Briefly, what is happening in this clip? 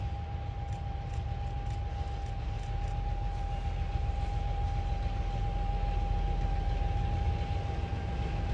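PKP ST44 diesel locomotive (Soviet M62 type, two-stroke V12) approaching at the head of a freight train.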